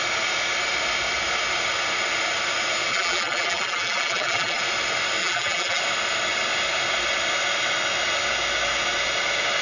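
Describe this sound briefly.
Handheld craft heat tool blowing hot air steadily, drying a layer of crackle paste on cardstock so that it cracks.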